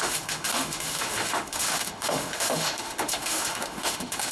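Foil balloon crinkling and rustling as it is waved about, in irregular sharp crackles with a few louder ones.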